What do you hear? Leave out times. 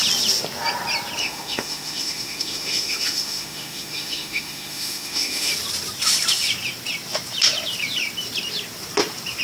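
Seven-week-old chickens peeping and clucking softly and continuously while they peck for treats, many short high calls overlapping.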